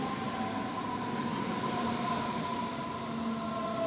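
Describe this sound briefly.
Stuttgart S-Bahn electric multiple unit (class 423) moving through the station, its traction motors whining in several steady tones that slowly slide in pitch over the rumble of the wheels on the rails.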